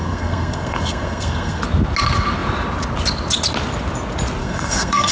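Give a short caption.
A pop-tennis ball hit back and forth with frying pans used as paddles.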